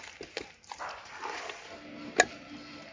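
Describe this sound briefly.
A bare hand squishing and kneading a soft, wet palm-and-banana fritter batter in a metal bowl, with a few sharp clicks of the hand against the bowl.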